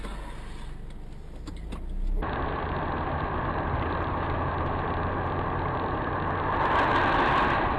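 Steady road and engine noise of a car driving at highway speed, recorded by a dash camera inside the car. It starts abruptly after a low rumble about two seconds in, and grows louder for a moment about six and a half seconds in.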